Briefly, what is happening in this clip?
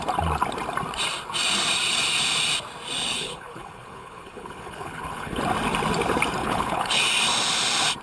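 Scuba diver breathing through a regulator underwater, with rushes of air and bubbling exhaust.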